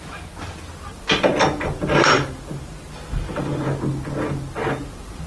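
Metal clicking and clunking from the ball-handle crank on a milling machine's table powerfeed as it is worked by hand. The loudest clunk comes about two seconds in, followed by fainter rattles.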